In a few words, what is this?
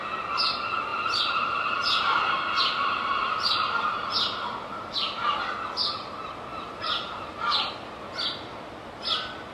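bird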